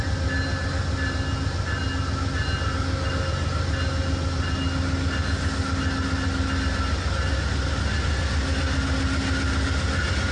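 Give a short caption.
Amtrak GE Genesis P42DC diesel locomotive rolling slowly past along a platform, its diesel engine running with a loud, steady low rumble and a pulsing hum.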